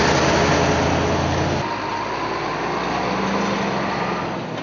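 Road traffic with vehicles running past. A heavy truck's engine is heard. A deep low rumble cuts off abruptly about two seconds in, and a steadier low engine drone follows.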